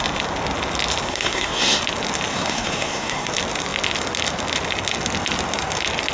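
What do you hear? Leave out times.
Small wood fire crackling, with scattered sharp pops and clicks over a steady low hiss.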